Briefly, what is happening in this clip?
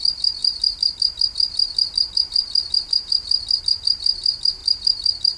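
Cricket chirping steadily: one high-pitched note repeated in even, rapid pulses without a break.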